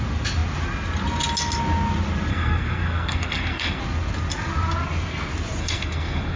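Sharp clicks and light knocks of plastic printer parts being handled as a laser printer's fuser unit is taken apart, a few scattered over several seconds, with the loudest near the end, over a low steady hum.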